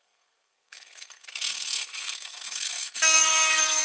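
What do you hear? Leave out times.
Sandpaper rasping back and forth over the rigid plastic of a repaired 1966 Chrysler Newport steering wheel, hand sanding in a string of short clips separated by brief silent gaps.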